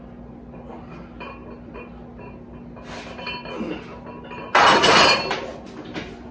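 A loaded Olympic barbell set down onto the steel J-hooks of a power rack about four and a half seconds in: one loud metal clank, with the plates clinking and ringing for about a second after. Before it, only faint movement over a steady low hum.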